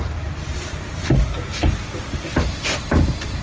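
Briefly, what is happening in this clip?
Scattered dull knocks and bumps over a low steady hum.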